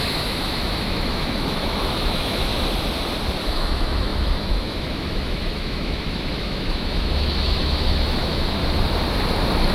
Traffic Sound, Sound of the waves, The weather is very hot